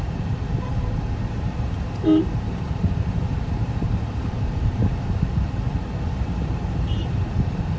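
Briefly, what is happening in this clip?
Steady low rumble of a car moving in slow traffic, heard from inside the cabin, with brief horn toots from other vehicles now and then.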